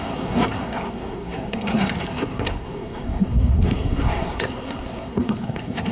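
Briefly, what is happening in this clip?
Wooden top bars of a top-bar hive being shifted and set into place by gloved hands: irregular wood-on-wood knocks, clicks and scrapes.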